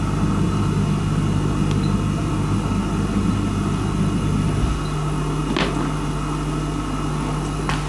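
Steady low hum of a household machine in a small room, which thins out about halfway through. A sharp tap comes a little past halfway, and a fainter tap follows about two seconds later.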